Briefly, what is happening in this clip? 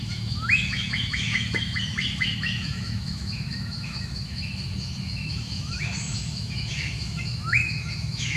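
Birds chirping and trilling again and again, with short rapid trills and quick rising calls, over a steady high-pitched whine and a low steady rumble.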